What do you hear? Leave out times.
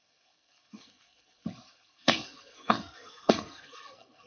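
A stamp being pressed and tapped down onto a wooden board.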